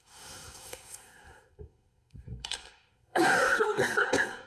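A woman coughing several times in a quick bout, starting about three and a half seconds in: a cough from her illness.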